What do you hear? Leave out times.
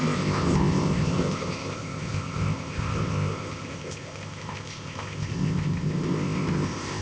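Dump truck's diesel engine running while the bed is tipped and a load of earth and rock slides off the back.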